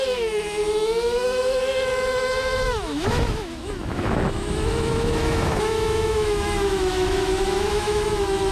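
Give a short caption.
Miniquad's four Emax 2280kv brushless motors spinning 5-inch props, heard from the GoPro on board: a steady whine whose pitch rises and falls with the throttle.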